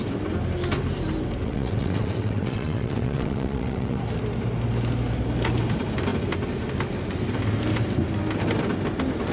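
City bus engine heard from on board, running with a steady low hum over road and traffic noise while the bus moves slowly in traffic, with small rattles and one sharp knock about seven and a half seconds in.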